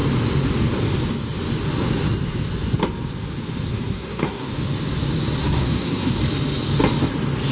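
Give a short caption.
Passing HST train: the coaches roll by with a high hiss and scattered clicks from the wheels on the rails.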